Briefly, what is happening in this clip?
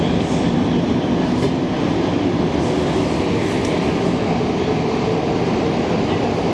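Montreal Metro MR-63 rubber-tyred train running through a tunnel, heard from inside the car.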